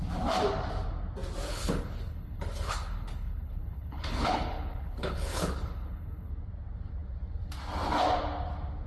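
Steel plastering trowel scraping wet filler in about eight short separate strokes, a second or two apart, as it is pressed into an internal wall-ceiling corner and scraped clean against the hawk.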